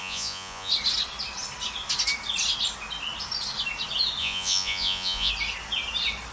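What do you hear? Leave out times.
Many small songbirds chirping and twittering continuously in quick, high-pitched notes, over a faint low rumble.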